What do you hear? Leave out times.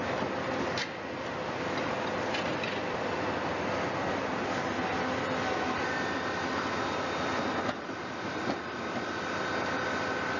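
Heavy crawler excavators at work: a steady diesel engine drone with a constant hydraulic whine over it, and a few short knocks.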